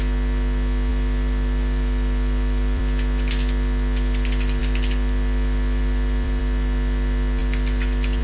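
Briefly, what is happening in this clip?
Steady low electrical mains hum from the recording setup.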